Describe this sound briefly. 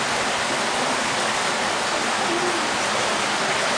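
Steady, even rush of spring water flowing at the mouth of a cave.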